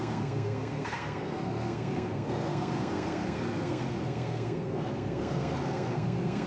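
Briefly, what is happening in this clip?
Several motorcycles riding round the vertical wooden wall of a Wall of Death drum, their engines running hard in one loud, continuous drone.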